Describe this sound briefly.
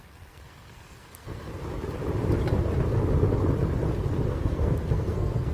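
Steady rain with two loud rolls of thunder.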